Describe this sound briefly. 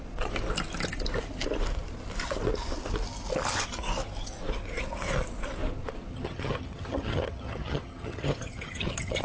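Close-up ice eating: slushy ice frozen in a plastic water bottle being bitten, crunched and sucked on, with dense wet crackling and scraping.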